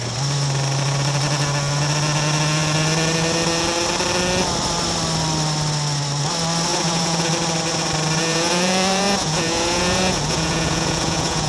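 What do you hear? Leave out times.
Superkart's 250cc two-stroke engine at racing speed, its pitch climbing again and again as it accelerates and dropping back between climbs as it slows for corners.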